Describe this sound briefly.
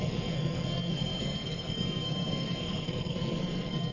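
Light helicopter in cruising flight, heard from inside the cockpit: a loud, steady drone of engine and rotor with a thin, steady whine above it.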